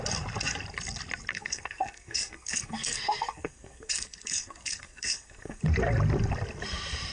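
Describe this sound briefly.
Diver breathing underwater through a regulator.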